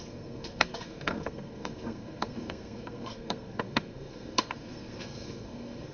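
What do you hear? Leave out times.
A run of about twenty sharp, irregular clicks, some in quick pairs, over a steady low hum.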